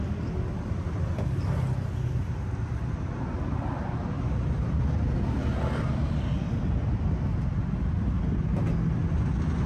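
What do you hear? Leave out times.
Steady road traffic noise, with vehicles passing now and then.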